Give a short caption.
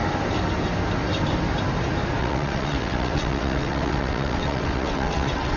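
Steady low rumbling background noise of a cruise-ship casino floor.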